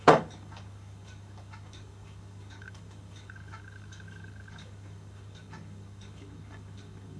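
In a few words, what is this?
toy steam engine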